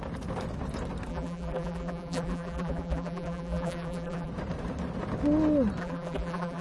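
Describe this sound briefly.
Steady rain on a parked car, heard from inside the cabin, with close-up eating sounds of fries being chewed and handled, many small clicks and crackles.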